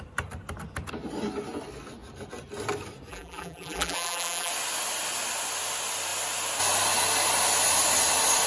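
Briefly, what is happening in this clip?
Woodworking sounds: wood being handled, rubbed and scraped, with scattered clicks and knocks.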